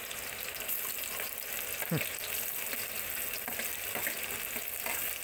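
Hot oil sizzling and frying in an iron kadai as sliced onions are pushed in from a steel plate with a ladle. A steady hiss with a few faint clicks.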